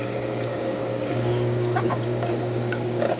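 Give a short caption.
Steady hum of a reef aquarium's pump with water moving.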